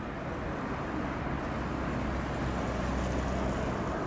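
Street traffic: a Nissan NV200 van drives off close by with a low engine hum, over steady road and tyre noise.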